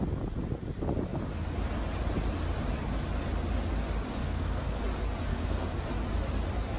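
Wind buffeting the microphone on the open deck of a fast-moving ferry, with water rushing in the boat's churned wake and a steady low rumble underneath.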